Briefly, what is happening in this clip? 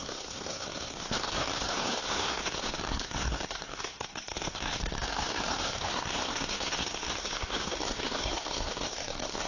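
Ground firework fountain burning.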